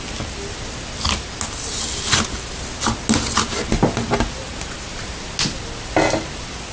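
Thick cream-coloured slime being poked, squeezed and pulled out of a plastic tub by fingers, giving scattered soft squishes and small crackling pops, busiest about halfway through.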